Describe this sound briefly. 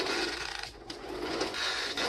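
Sand and soil being scraped and scooped by hand, in long gritty strokes.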